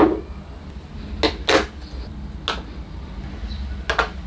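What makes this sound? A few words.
knocks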